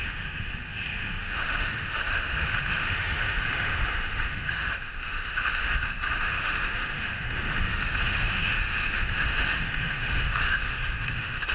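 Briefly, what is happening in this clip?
Wind rushing over an action camera's microphone while skiing downhill, mixed with the skis hissing and scraping over groomed, packed snow.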